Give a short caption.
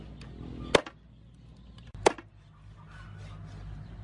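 A cleaver chopping bone-in raw chicken pieces on a round wooden chopping block.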